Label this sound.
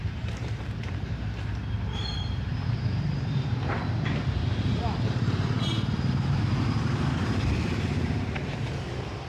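vehicle engine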